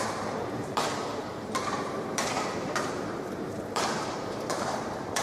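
Badminton rally: a shuttlecock struck back and forth by rackets, about eight sharp hits roughly one every 0.7 s, echoing in a large hall.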